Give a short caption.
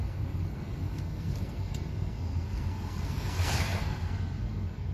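Car driving along a road, heard from inside the cabin: a steady low engine and road rumble.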